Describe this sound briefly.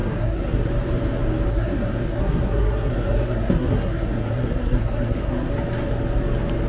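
Steady mechanical hum with a constant faint whine.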